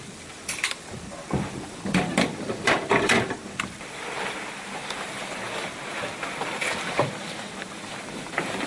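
Gear being handled on a table: a cluster of sharp clicks and knocks about two seconds in, with a few fainter taps, over a steady hiss.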